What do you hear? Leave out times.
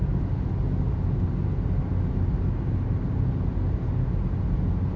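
Steady low road noise inside a moving car's cabin at motorway speed: engine and tyres running on a wet road surface.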